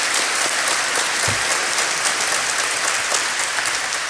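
Audience applauding: a steady patter of many hands clapping, easing off slightly near the end, with one short low bump about one and a half seconds in.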